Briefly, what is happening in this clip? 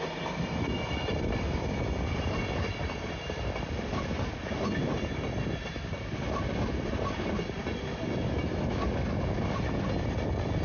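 A train passing close by, its wheels clattering rhythmically over rail joints, with a steady rumble and some high running tones.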